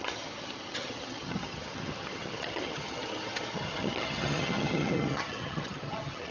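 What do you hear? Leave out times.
Outdoor background noise with faint, indistinct voices and scattered light clicks.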